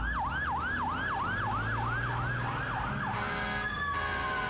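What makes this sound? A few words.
siren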